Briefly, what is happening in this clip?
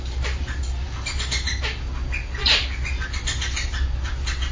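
Canaries in an aviary fluttering their wings in many short rapid flurries, with a few brief chirps.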